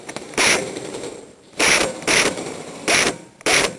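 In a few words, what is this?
airsoft gun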